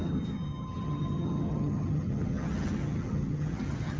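OTIS Genesis elevator's stainless steel landing doors sliding open: a steady low running noise, with a faint thin whine in the first half.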